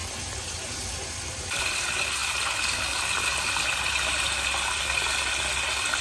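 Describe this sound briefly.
Water running steadily from a hose topping off an aquarium, over a low steady hum.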